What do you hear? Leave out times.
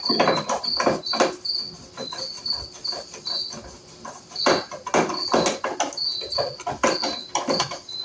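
Screwdriver clicks and scrapes as a wall switch is screwed down into its blue plastic electrical box.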